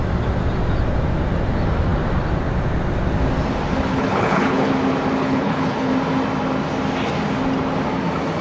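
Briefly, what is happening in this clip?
Steady low rumble of heavy machinery at a canal lock, with the electric towing locomotives at work alongside a ship.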